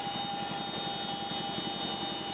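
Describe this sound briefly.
Boeing CH-47 Chinook tandem-rotor helicopter running steadily: a high whine from its twin turboshaft engines over a fast rotor chop.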